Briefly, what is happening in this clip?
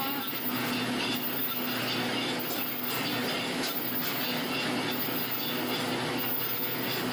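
Non-woven bag printing machine running steadily, its inked rollers and belt-driven printing cylinders turning: a continuous mechanical running noise over a steady hum.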